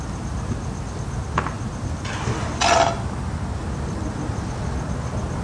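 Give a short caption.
Pro scooter knocking and clattering on concrete: several sharp impacts of wheels and deck landing.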